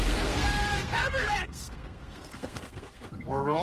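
Fighter craft roaring low overhead: a loud rushing noise with a deep rumble for about a second and a half, then a quieter rumble. A voice starts near the end.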